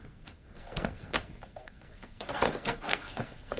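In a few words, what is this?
cat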